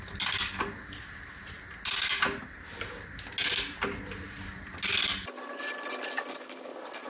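A ratchet wrench on the crankshaft bolt clicks in four short bursts about a second and a half apart as the engine is turned over by hand, then a few fainter scattered ticks near the end. The crank is being rotated to check the timing of the newly fitted timing belt.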